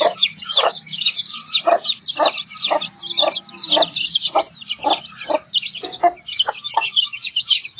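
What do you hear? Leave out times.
A brood of chicks peeping continuously in high, overlapping chirps.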